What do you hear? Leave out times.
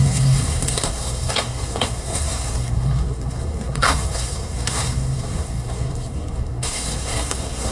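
Gloved hands handling soy-sauce-marinated crabs: wet crackling with sharp clicks and taps of shell.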